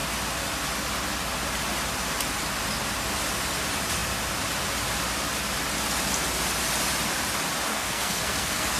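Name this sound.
water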